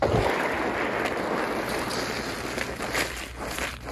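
Slippers sliding and scuffing through wet slush on a sidewalk: a steady wet rush that fades toward the end.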